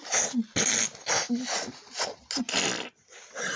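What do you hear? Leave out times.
A child voicing a steam train with the mouth.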